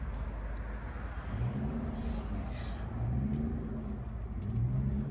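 Car engine running with a steady low hum, its pitch rising and falling three times as it is blipped.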